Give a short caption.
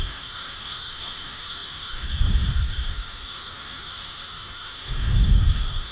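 Steady hiss from dental equipment, with a faint high whine.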